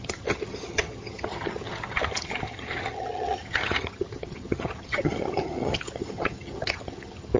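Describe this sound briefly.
Close-miked eating sounds: a mouthful of fried chicken burger being chewed, with many quick wet clicks and smacks of lips and tongue.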